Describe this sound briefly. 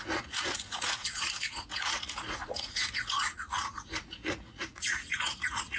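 Close-miked chewing and crunching of small purple ice pieces, a dense, unbroken run of crisp crackling bites.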